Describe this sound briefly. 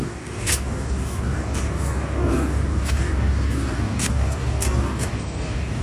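Steady low rumble of city street ambience, with a few short sharp clicks over it.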